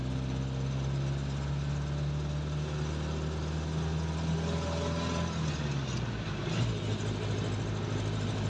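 Passenger jeepney's diesel engine running, heard from inside the passenger cabin: a steady drone whose pitch drops about two-thirds of the way through.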